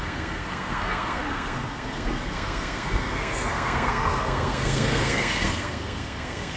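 Road traffic going by on wet pavement under heavy rain: a steady hiss over a low rumble, growing louder as a vehicle passes about four and a half seconds in.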